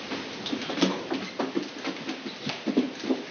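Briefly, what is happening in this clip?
A New Holland tractor's diesel engine running loudly under load.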